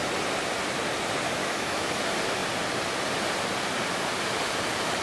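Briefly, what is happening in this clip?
Tall waterfall plunging into a pool: a steady, even rush of falling water that does not change.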